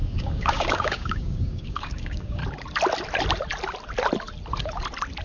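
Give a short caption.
Water splashing and sloshing in irregular bursts as a hooked catfish thrashes at the surface on a fishing line.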